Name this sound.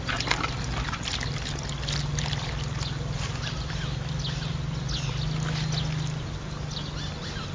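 fire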